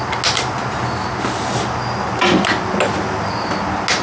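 Push buttons on a Furrion DV3100 RV stereo's faceplate being pressed by a finger: sharp clicks, a quick pair about half a second in and three more around two and a half to three seconds in.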